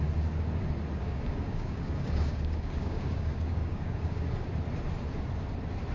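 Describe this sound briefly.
City bus engine and drivetrain running as the bus drives, heard from inside the cabin with road noise.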